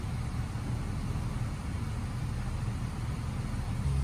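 Fire engine's engine running steadily with a low rumble, heard from beside the truck while it supplies the hose line. Near the end this gives way to a louder, steadier hum.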